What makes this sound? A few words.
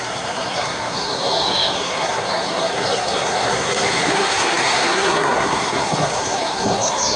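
songbird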